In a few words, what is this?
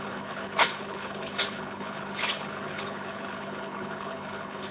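water pump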